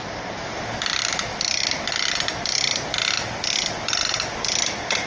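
Hand strap tensioner ratcheting: about nine quick strokes of the handle, roughly two a second, each a burst of rapid ratchet clicks, starting about half a second in, as the woven strap is pulled tight through the ladder buckle.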